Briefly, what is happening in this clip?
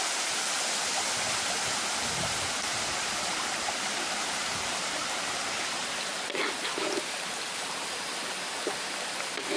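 A small stream running steadily, with scattered light clicks and knocks.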